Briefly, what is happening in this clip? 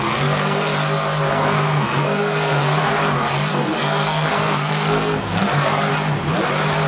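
Monster Mutt Junkyard Dog monster truck's supercharged V8 held at high revs while the truck spins donuts in the dirt, running steadily with a couple of brief dips.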